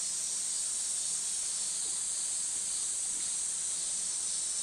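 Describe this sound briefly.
Forest ambience dominated by a steady, high-pitched insect chorus.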